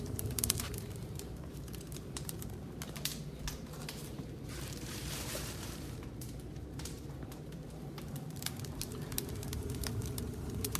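Wood fire with sneakers burning on the logs, crackling with sharp pops scattered throughout over a steady low rumble. A plastic bag rustles for a couple of seconds around the middle.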